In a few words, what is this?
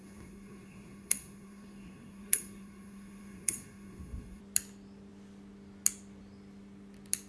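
rotary switch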